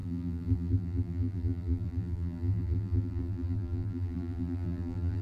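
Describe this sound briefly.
Suzuki GSX-R600 sport bike's inline-four engine idling through a Yoshimura aftermarket exhaust.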